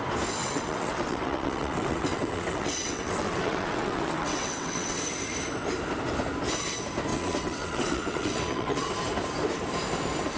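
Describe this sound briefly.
A New York City Subway R179 train runs past on an elevated concrete viaduct, making a steady loud rumble of wheels on rail with some clickety-clack.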